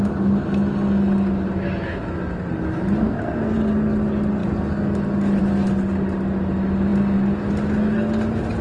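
Scania K230UB city bus heard from inside the passenger cabin while driving: the diesel engine and ZF automatic gearbox give a steady low drone over road noise. The drone steps up in pitch about three seconds in, then slowly falls.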